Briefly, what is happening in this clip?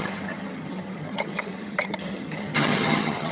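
Metal parts of a CVT drive pulley (variator and sheave) being handled and slid back onto the crankshaft: scattered sharp metallic clicks and knocks with a few short scraping slides.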